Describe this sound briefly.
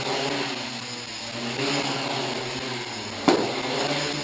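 DJI F450 quadcopter's four electric motors and propellers buzzing as it hovers low, the pitch rising and falling as it bobs up and down, the vertical oscillation that still has to be corrected.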